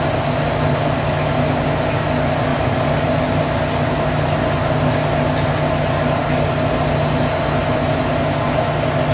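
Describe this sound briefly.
Steady room hum and hiss with a few fixed tones, like a fan or air conditioner.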